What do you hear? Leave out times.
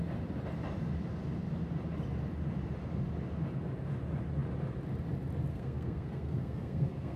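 New York City subway N train running at speed, heard from inside the car: a steady, loud rumble of wheels on rails.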